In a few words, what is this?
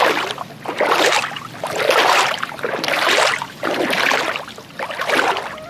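paddle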